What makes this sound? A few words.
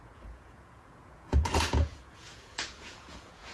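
washing machine door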